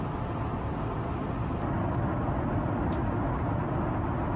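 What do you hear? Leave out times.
Steady cabin noise of a Boeing 787-9 airliner in cruise: a constant rush of airflow over a low engine drone.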